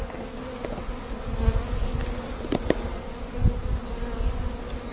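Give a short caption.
Honeybees buzzing steadily over an open hive whose frames are crowded with bees.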